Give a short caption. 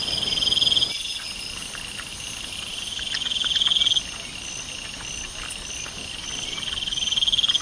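Night-time insects calling.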